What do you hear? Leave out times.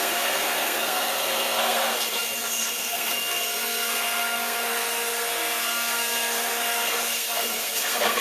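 Gyroscopic inertial thruster running.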